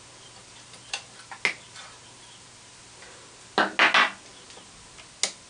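Scattered sharp metallic clicks and clinks of a small hand tool against the mixer's metal chassis and wiring terminals, with a short clatter of three or four quick knocks about three and a half seconds in.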